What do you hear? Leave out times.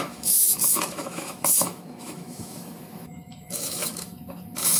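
EMAX ES08D II micro servos driven from a servo tester.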